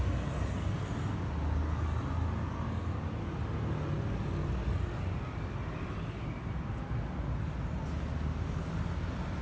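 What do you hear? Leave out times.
Road traffic.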